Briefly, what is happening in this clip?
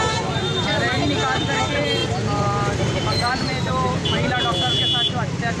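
A woman talking over steady road traffic noise from a busy street junction.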